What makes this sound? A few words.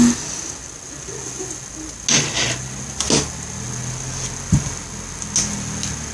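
desk objects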